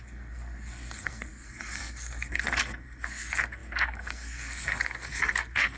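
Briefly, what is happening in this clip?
Handling noise.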